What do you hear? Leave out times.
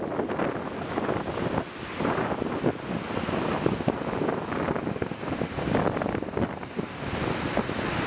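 Wind buffeting the microphone in uneven gusts, over the rush of rough surf breaking on a pebble beach.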